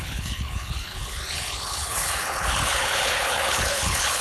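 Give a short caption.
An HSP radio-controlled buggy's motor whining as it drives across a sand dune, with wind gusting on the microphone.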